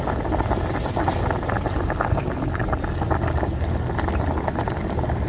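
Crab and papaya soup boiling hard in a large aluminium pot: a steady bubbling with many small pops.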